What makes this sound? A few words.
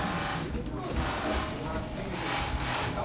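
carving tool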